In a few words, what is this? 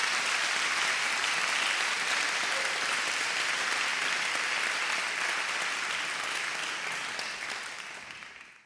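applause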